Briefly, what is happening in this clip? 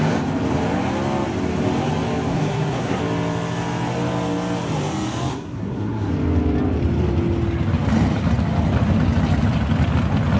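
Super Stock drag cars' engines running at the starting line.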